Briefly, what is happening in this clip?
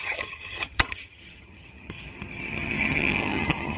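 Street traffic noise, with cars going past.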